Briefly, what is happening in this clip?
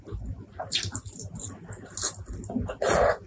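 Close-miked wet chewing and lip smacks from eating spicy fried chicken wings in curry with rice.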